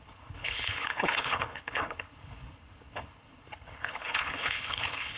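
A sheet of printer paper rustling and crinkling as it is picked up off a wooden table, held up and handled, in two stretches with a sharp tap about half a second in.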